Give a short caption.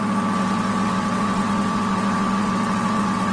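Steady electrical hum, a constant low tone with a fainter higher whine over light hiss, unchanging throughout.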